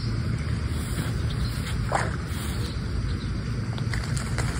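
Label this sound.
outdoor ambience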